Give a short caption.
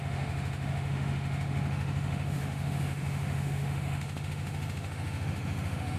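Band sawmill running steadily as its blade rips a slab along a crooked teak log: a loud, even machine drone with a strong low hum.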